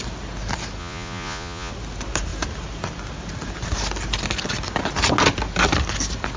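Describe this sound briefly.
Handling of a plastic Blu-ray case and its paper booklet.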